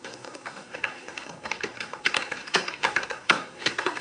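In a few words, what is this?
kitten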